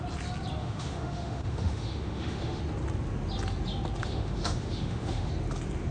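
Small birds chirping, many short high calls repeating throughout, over a steady low background rumble.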